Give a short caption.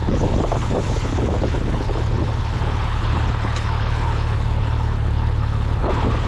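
A vehicle's engine running on the move, with gusty wind buffeting the microphone.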